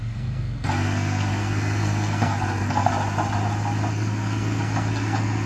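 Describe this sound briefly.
Diesel engines of earth-moving machinery running steadily, with abrupt shifts in the sound a couple of times.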